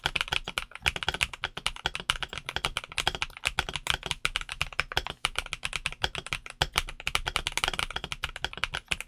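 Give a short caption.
Steady, fast typing on a stock Keydous NJ98 mechanical keyboard with Kailh Taro Ice Cream Pro switches and PBT OEM-profile keycaps: a dense, unbroken run of key presses.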